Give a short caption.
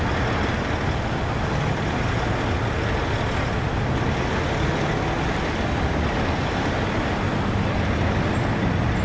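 Steady road traffic noise, with vehicle engines running and passing at a busy intersection.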